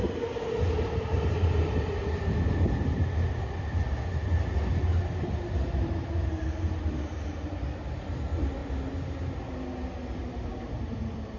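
Electric train pulling in on the adjacent track and braking. Its traction-motor whine falls steadily in pitch over a strong low rumble of the wheels.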